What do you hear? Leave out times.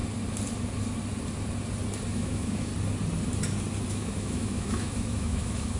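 Chicken döner sizzling on a vertical rotisserie grill over a steady low machine hum, with a few light clicks and scrapes as a long döner knife shaves the meat.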